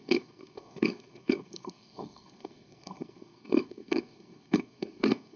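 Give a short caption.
Close-miked biting and chewing of hard, dry, crumbly pieces.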